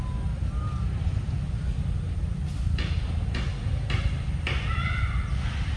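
Steady low rumble of wind on the microphone, with a run of short, high-pitched calls about three to five seconds in.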